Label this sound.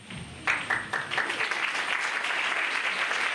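applause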